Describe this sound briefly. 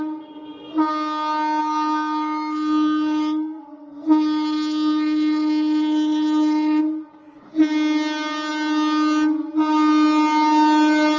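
ICF Medha EMU electric train sounding its horn in five long blasts of one steady tone.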